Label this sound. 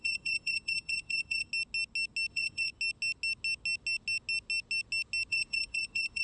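drone buzzer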